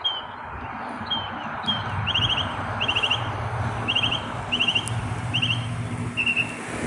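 A small songbird calling over and over, short high chirps and quick trilled notes repeated about every half second, over the steady sound of road traffic that builds as a car approaches.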